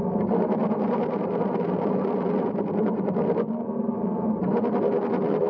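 Electric motors and propellers of a Waverunner Mark 3 bait boat running, heard underwater through a camera on its hull. A steady hum runs throughout, with a rush of churning water that comes in and drops out twice.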